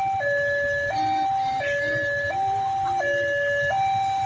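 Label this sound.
level crossing alarm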